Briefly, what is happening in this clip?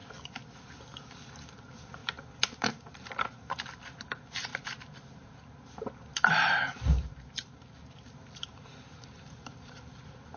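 A small plastic sachet being handled and squeezed, giving scattered crinkles and clicks.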